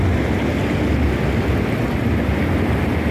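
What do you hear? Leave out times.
Steady rush of low surf washing onto a flat sandy beach, mixed with wind rumbling on the microphone.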